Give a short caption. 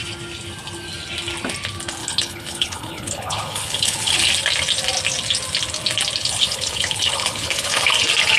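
Batter-coated bok ful (Sesbania flowers) deep-frying in hot oil in a metal kadai.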